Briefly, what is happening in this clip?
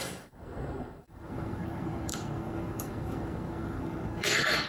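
Metal utensils scraping and clinking against serving dishes.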